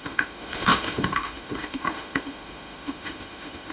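Small metallic clicks and scrapes of a long thin screwdriver and pliers working the screw and nut of a wire clamp on an instrument's metal case, with one sharper click about a second in and a run of lighter ticks after it.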